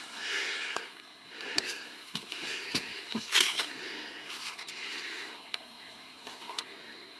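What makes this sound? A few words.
breathing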